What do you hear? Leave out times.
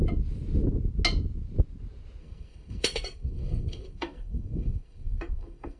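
Metal hand tools clinking and clicking as a socket wrench on a long extension bar is worked on the lower suspension arm bolts to break them loose.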